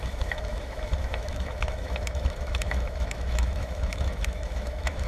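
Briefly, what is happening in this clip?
Riding noise on a bicycle: wind buffeting the microphone over tyre and road rumble, with scattered clicks and rattles.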